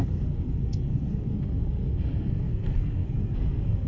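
Steady low rumble inside the cabin of a Toyota Hilux Surf as it drives slowly across a ferry's enclosed car deck, the engine running at low speed.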